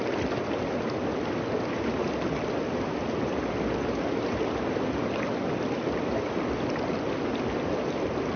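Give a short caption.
Fast-flowing river running over rocks: a steady, even rushing of water with small splashes scattered through it.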